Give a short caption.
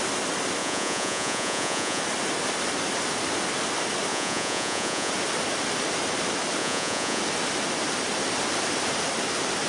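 Fast white-water river rushing, a steady noise of churning water.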